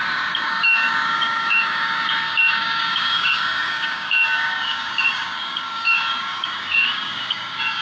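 Bell of a sound-equipped HO scale diesel locomotive ringing over and over, about once a second with lighter strikes between, over a steady hum from the running trains.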